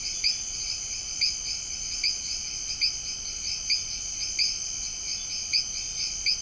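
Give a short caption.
Steady night chorus of rainforest insects.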